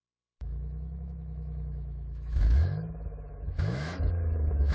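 After a brief silence, stock-car racing engines start up and run loudly, their pitch swinging up and down three times, about a second apart, with a rush of noise each time.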